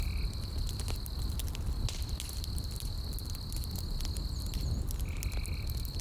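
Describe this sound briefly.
Campfire burning, with a low steady rumble and scattered sharp crackles and pops of burning logs.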